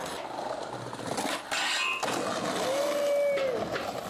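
Skateboard wheels rolling and clattering on concrete, with several sharp knocks of the board, one loud hit about two seconds in, after a skater's fall on a handrail. Near the end a short held, whistle-like tone sounds for under a second.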